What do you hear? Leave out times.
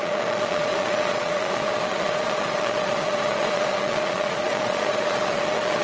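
Helicopter in flight heard from inside the cabin: a steady, unbroken drone of engine and rotor noise with a constant whine over it.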